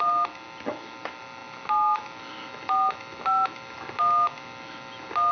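Touch-tone keypad of a Western Electric glow phone dialing a long-distance number: about nine short two-tone DTMF beeps, each a fraction of a second long, at an uneven pace.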